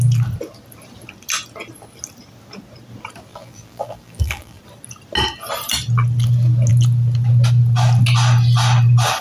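Close-up eating sounds of a person eating rice and fish by hand: chewing and wet mouth noises, thickest near the end. A few sharp clicks, the loudest about halfway through, and a steady low hum that stops early on and returns for about three seconds later.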